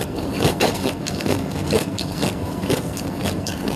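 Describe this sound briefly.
Close-up eating sounds of crispy fried food: repeated crunchy bites and chewing, with a steady low hum underneath.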